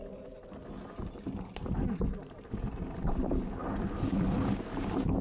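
Fat-tyre mountain bike jolting over a rocky trail, heard from a camera mounted on the bike: repeated knocks and thuds as the tyres hit rocks and roots, with rattling of the bike and wind on the microphone. A brief hiss comes about four seconds in.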